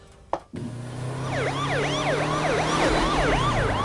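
Emergency-vehicle siren in a fast yelp, its pitch rising and falling several times a second, over a steady low vehicle hum. It starts about a second in, after a short quiet spell.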